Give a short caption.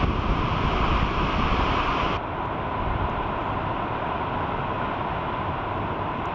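Steady rushing of water overflowing a dam and cascading down its stepped concrete spillway.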